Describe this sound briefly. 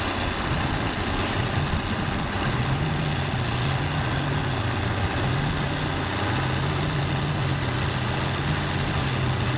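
Allis-Chalmers D21's six-cylinder diesel engine running under load as the tractor pulls the weight sled.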